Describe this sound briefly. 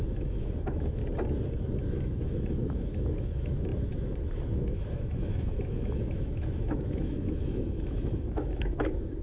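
Wind buffeting the microphone of a camera riding along on a cyclocross bike at speed, a steady low rushing mixed with tyre rumble on a dirt track. A few sharp knocks from bumps jolting the bike break through now and then.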